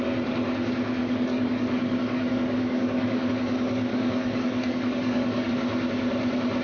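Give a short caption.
Screw oil expeller running steadily under load while pressing sunflower seeds: a constant mechanical hum with a fixed pitch that does not change.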